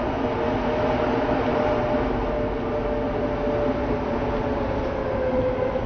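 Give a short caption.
Tram running along street rails: a steady rumble and rattle with a drawn-out whine that slowly falls in pitch.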